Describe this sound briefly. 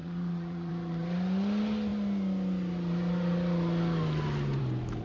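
The swapped-in Nissan RB25 turbo straight-six in a Nissan Patrol Y60 running under load on a dirt trail, its pitch rising and falling with the throttle.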